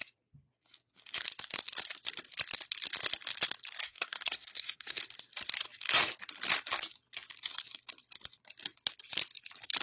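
Shiny foil wrapper of a Panini NBA Hoops trading-card pack being torn open and crinkled by hand: a dense crackling rustle that starts about a second in, after a few light clicks.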